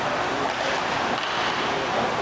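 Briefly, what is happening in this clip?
Roller hockey play: a steady rolling noise of inline skate wheels on the rink floor, broken by a few sharp clacks of sticks striking the puck and the floor.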